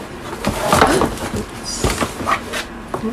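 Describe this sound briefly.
A rigid cardboard box is handled and its lid lifted off, with paper rustling and scattered knocks.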